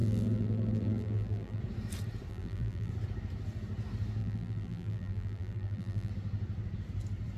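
A motor engine running steadily with a low hum, louder for about the first second and then settling lower. A sharp click comes about two seconds in.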